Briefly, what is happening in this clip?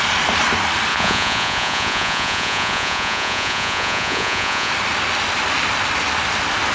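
Chicken frying in a wok: a steady sizzle.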